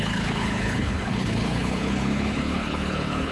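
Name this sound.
vehicle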